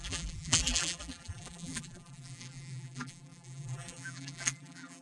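Handling and footsteps knock on the carpeted deck of a bass boat for the first two seconds. Then the electric trolling motor starts a steady low hum that runs on. A sharp click comes near the end.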